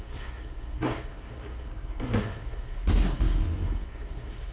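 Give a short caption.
A couple of light knocks.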